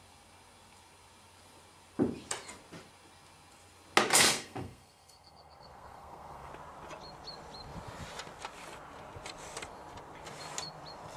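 A few sharp knocks, then a loud short clatter, as a metal straightedge is handled on a workbench. After that, a steady outdoor background with light taps and a few faint high chirps.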